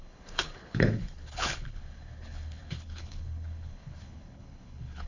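A trading card pack's wrapper being torn open, with short crackling rips in the first two seconds, then faint handling of the cards.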